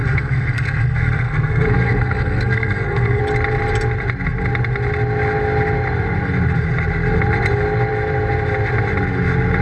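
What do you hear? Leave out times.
Polaris RZR side-by-side's engine repeatedly revving up and easing off as the throttle is worked along a dirt road, over a steady low rumble, heard from inside the open cab. Occasional sharp ticks sound over it.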